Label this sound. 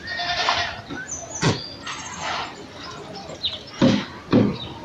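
goat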